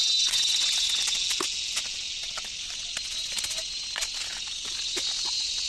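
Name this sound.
insects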